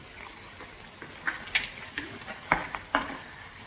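A few faint, scattered knocks and clicks over the steady hiss of an old film soundtrack, about four of them spread through the middle and later part.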